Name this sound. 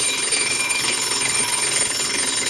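alarm clock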